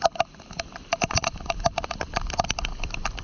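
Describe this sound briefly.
Raindrops striking the rain suit's shell right at the microphone, a dense, irregular tapping.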